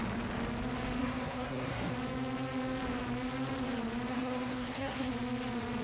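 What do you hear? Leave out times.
DJI Mavic quadcopter's motors and propellers whining steadily in flight, a loud hum with many overtones.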